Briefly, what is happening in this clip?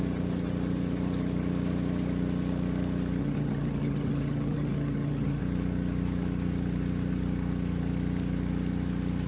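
Long-tail boat's engine running steadily at cruising speed, an even droning pitch that does not change, with faint water hiss underneath.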